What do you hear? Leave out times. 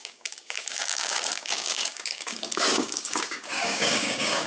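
Clear plastic bag around a jersey crinkling and rustling as it is handled and lifted away. Sharp knocks come between the rustling.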